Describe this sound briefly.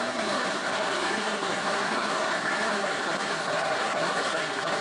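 Industrial machine running steadily, a continuous even hum with a steady mid-pitched tone.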